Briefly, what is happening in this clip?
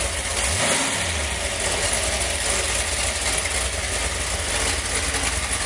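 Freshly built 463 cubic inch Pontiac V8 crate engine running steadily on a test stand at about 1000 rpm.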